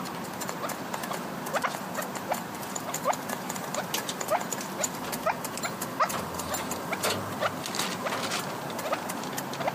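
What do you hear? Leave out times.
Red-legged partridges pecking feed pellets from a bowl.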